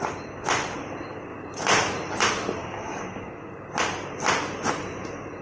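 Kitchen knife cutting through tomatoes and knocking on a wooden chopping board: about eight sharp knocks at an uneven pace, in three short groups.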